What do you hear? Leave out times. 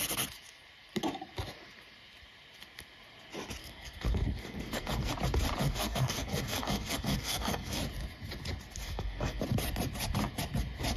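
Kneadable putty eraser rubbed over textured drawing paper: soft, irregular rubbing and scratching strokes.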